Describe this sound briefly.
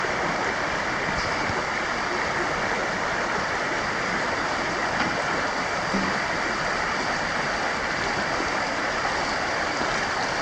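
A creek running over rocks, a steady even rushing of water.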